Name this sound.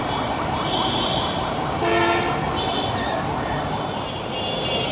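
traffic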